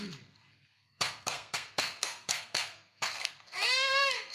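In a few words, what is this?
plastic bottle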